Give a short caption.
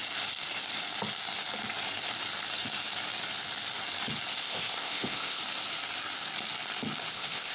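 Marinated pork strips frying in oil in a 2-litre marble-coated electric multi-purpose pot: a steady sizzling hiss with frequent small clicks and pops, while a wooden spatula turns the pieces.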